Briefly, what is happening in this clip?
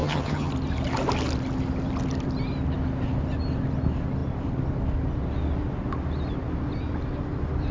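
A steady low machine hum with a constant drone.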